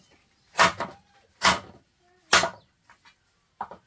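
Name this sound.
clinking impacts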